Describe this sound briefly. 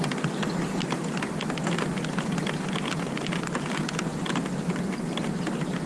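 Steady rain falling, with many close drops ticking on nearby surfaces.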